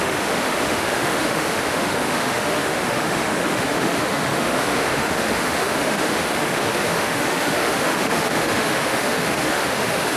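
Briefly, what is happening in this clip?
A river in flood, swollen and muddy, rushing past in a steady, even wash of moving water.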